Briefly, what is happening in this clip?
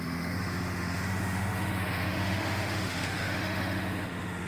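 Tractor engine running steadily, heard close from the tractor while it pulls an implement.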